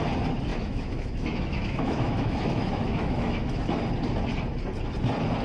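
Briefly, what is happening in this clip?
Fishing ship's deck machinery running with a loud, steady rumble and rattling clatter.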